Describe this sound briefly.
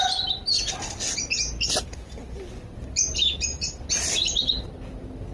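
Small birds chirping in repeated quick bursts, with a few short sharp taps in between.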